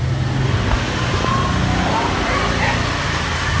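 Steady low background rumble, like distant traffic, with a couple of faint ticks. A man's short 'à' comes at the very end.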